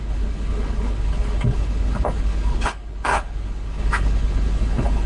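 A string of separate clicks and knocks, the loudest a little past halfway, from the feed lever and depth stop of a Scheppach DP40 bench drill press being worked by hand.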